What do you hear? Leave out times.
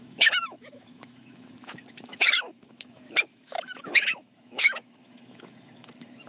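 A dog barking in about five short, sharp outbursts, squaring off face to face with a billy goat.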